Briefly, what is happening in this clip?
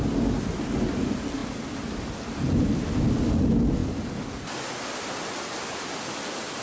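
Long roll of thunder over steady heavy rain.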